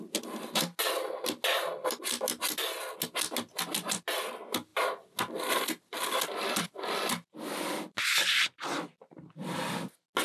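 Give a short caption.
Small magnetic balls clicking and snapping together as a slab of them is built up and pressed into place: quick runs of sharp clicks with a light rattle between them.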